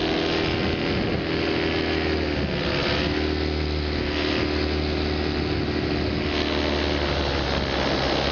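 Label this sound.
paramotor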